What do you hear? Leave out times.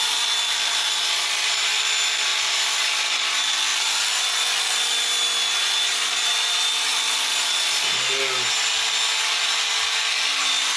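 Electric sheep-shearing clippers running steadily with a high whine as they cut through the fleece.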